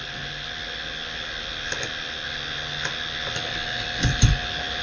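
Scattered computer mouse clicks, faint, with a few keyboard keystrokes near the end, over a steady low background hiss.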